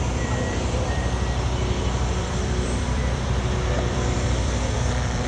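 Steady low engine hum from an idling motor vehicle, under the general noise of a crowd walking in a street.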